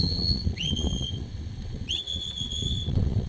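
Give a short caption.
Sheepdog handler's whistle commands to a working border collie: about five separate whistle notes, starting with a long falling whistle.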